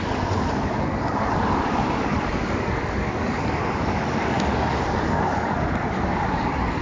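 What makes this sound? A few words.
road traffic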